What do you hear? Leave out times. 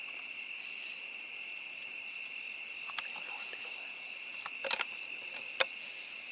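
Steady evening chorus of insects such as crickets, a continuous high trilling hum.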